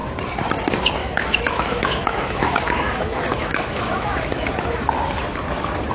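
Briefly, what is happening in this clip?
Pickleball paddles striking the hollow plastic ball during rallies.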